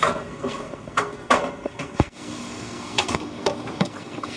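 Knocks and clinks of dishwashing at a kitchen sink, a metal baking pan being handled and scrubbed.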